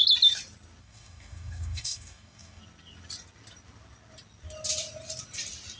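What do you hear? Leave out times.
Cingcoang coklat (jongkangan) singing in bouts of quick high chirping phrases.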